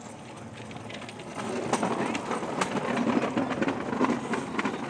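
Bamboo train (norry) running on the rails, its wheels clattering over the track with many sharp clicks. It gets louder from about one and a half seconds in.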